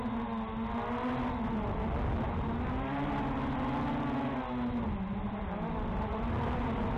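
Quadcopter drone's electric motors and propellers buzzing loudly, heard from the drone's onboard camera as it climbs off the water. The pitch wavers up and down with the throttle, over steady rushing noise.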